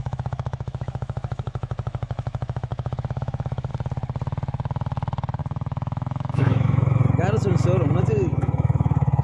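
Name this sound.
motorcycle engine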